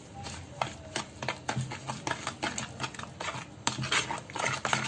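Metal spoon stirring a thick semolina-and-yogurt batter in a plastic bowl, with irregular clicks and scrapes as the spoon knocks against the bowl.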